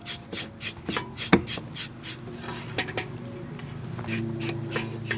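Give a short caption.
Kitchen knife slicing eggplant on a wooden cutting board.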